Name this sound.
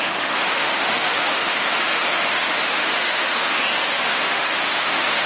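waterfall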